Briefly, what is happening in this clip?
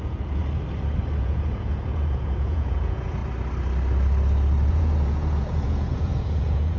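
Big trucks' engines running with a loud, steady low rumble.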